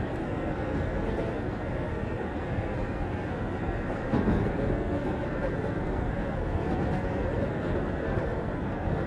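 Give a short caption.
Keio 6000 series commuter train running, heard from inside the unpowered control trailer car: a steady rumble of wheels on rail.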